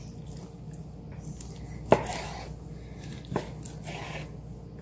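Sharp knife slicing through raw chicken breast on a wooden cutting board, the blade knocking on the board: a sharp knock about two seconds in and a softer one about a second and a half later.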